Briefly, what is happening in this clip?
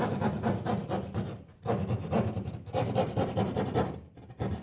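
Keyhole saw cutting through a sheetrock ceiling in rapid back-and-forth strokes, the blade rasping through the gypsum, with a few brief pauses.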